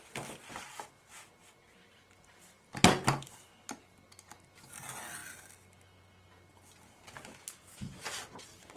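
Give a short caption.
Stampin' Up! Envelope Punch Board in use.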